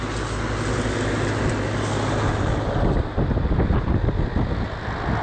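1993 Janitrol 3.5-ton heat pump outdoor unit running in cool mode: the condenser fan blowing air with a steady low hum from its Bristol reciprocating compressor. From about three seconds in, uneven rumbling comes in over it.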